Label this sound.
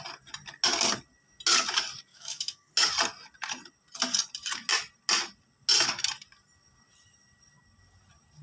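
spatula and wok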